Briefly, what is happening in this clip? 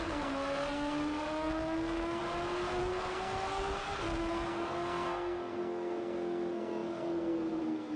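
Corvette C7 V8 revving hard on a chassis dyno.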